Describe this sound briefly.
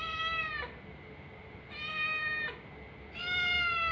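Young calico cat meowing over and over at a closed door, asking to be let in.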